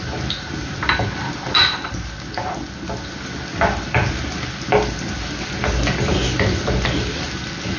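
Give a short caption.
Chopped onion sizzling in hot oil in a non-stick frying pan, with a wooden spoon stirring, scraping and tapping against the pan.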